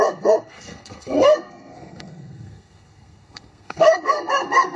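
Large black Labrador-type dog barking in quick runs of about five barks a second: a run at the start, a single bark about one and a half seconds in, and another run from about four seconds in.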